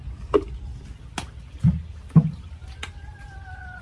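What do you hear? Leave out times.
Hands groping through a shallow muddy puddle among brick fragments and rubble: scattered clicks, knocks and small splashes over a steady low rumble.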